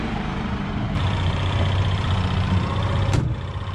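1965 Unimog truck engine running steadily, with the sound changing abruptly about a second in and a sharp click near the end.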